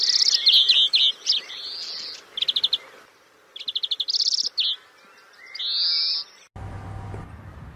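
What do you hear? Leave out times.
Songbirds singing: a string of short, clear rising whistles and quick trilled phrases.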